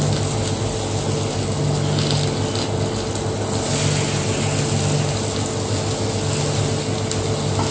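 Tomato slices and egg frying in a pan with a light sizzle and a few soft scrapes as a spatula and fork turn them, over a steady low hum.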